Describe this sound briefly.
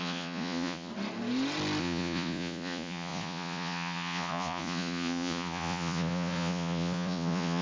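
Toyota 86-X drift car's engine revving up and down hard through a drift, with tyre squeal and skidding noise.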